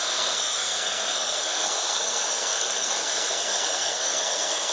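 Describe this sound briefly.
DEWALT FlexVolt 60V DCS781 12-inch sliding miter saw: a few light clicks.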